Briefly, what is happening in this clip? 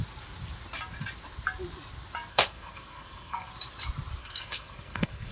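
Scattered light clicks and metallic clinks from metal parts being handled at an idle diesel pump set.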